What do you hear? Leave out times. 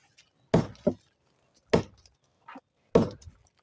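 Axe chopping into a tree trunk.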